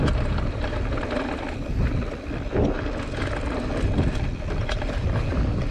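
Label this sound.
mountain bike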